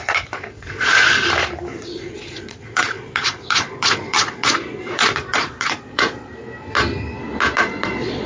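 Plastic toy fruit being shuffled and a plastic toy cutting board set down, then a plastic toy knife tapping on the board in a run of sharp, uneven clicks, the loudest two near the end.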